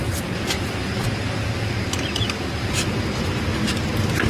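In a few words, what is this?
wooden board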